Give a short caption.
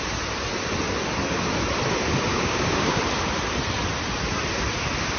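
Sea surf washing onto the beach, a steady hiss of waves without a break.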